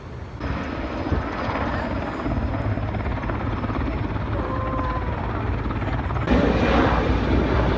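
Helicopter flying overhead: a steady rotor and engine din with a low rumble. It jumps louder about half a second in and again about six and a half seconds in.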